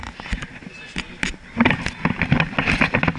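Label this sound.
camera handling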